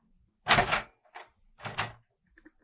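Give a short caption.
Clover 810S manual Hangul typewriter being typed on.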